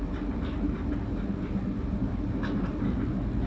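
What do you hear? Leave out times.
Steady low background rumble and hum, with a few faint scratches of a marker pen writing on paper.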